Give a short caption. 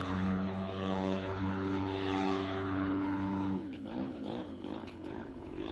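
Engine and propeller of a 35% scale Aeroworks Extra 260 RC aerobatic plane.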